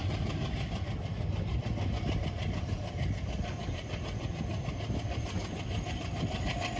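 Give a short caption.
Passenger train hauled by a diesel locomotive, heard from an open coach window: a steady rumble and rattle of the coach running on the rails, with the locomotive's engine working.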